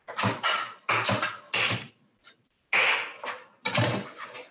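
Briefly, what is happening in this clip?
Chef's knife rough-chopping kale on a cutting board.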